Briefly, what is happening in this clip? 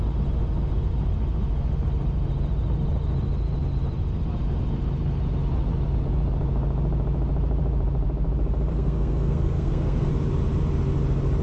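Helicopter in flight: steady rotor and engine noise over a constant low drone, with no change in power.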